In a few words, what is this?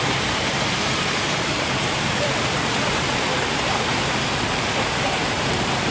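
rain and floodwater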